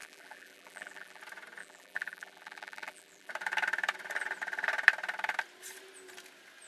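Foundry moulding sand being packed into a wooden flask with a wooden hand rammer: a gritty crunching pounding, lighter at first and heaviest for about two seconds in the middle, then stopping.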